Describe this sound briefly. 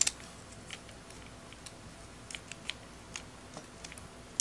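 Irregular small clicks and taps of fingers handling the film leader and the open back of a Pentax K1000 35mm camera while threading film onto its take-up spool. About a dozen scattered clicks.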